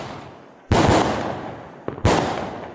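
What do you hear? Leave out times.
Aerial fireworks bursting in the sky: about seven sharp bangs, some in quick pairs, each trailing off in an echo.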